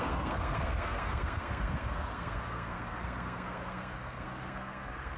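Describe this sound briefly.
A motor vehicle passes by on the road.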